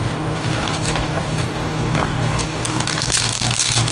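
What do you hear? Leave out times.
Topps Chrome baseball card packs being torn open, their foil wrappers crinkling.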